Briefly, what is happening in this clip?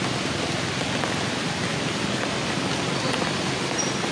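A steady, even hiss of outdoor ambience, rain-like, with a few faint high chirps and small clicks over it.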